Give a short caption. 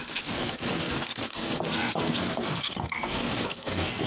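Continuous scraping and rubbing handling noise with many small clicks: the slide, recoil spring and a steel assist rod of a Walther P22 pistol being worked by hand during reassembly.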